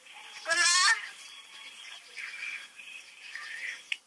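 A high-pitched voice giving a short, wavering, rising cry about a second in, followed by quieter voice sounds.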